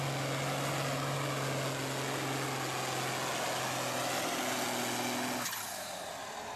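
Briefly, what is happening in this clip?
Farmall 806 tractor's diesel engine running at steady high revs under full load while pulling a weight-transfer sled.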